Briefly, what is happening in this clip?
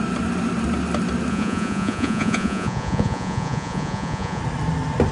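A steady machine hum from a kitchen appliance.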